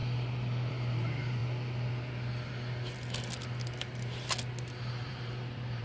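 A steady low hum throughout, with a few light clicks in the middle.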